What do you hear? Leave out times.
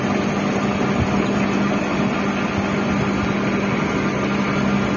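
Aquarium air pump humming steadily with a strong even drone, over a constant hiss of air and water from the air-driven filter.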